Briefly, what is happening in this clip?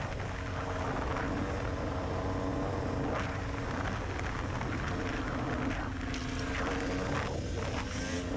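Dirt bike engine running steadily at riding speed, its pitch shifting slightly with the throttle, under heavy wind rumble on the helmet-mounted microphone.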